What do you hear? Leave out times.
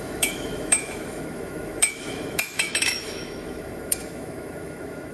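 Blacksmith's hand hammer striking hot steel on an anvil in irregular blows, each with a bright ring.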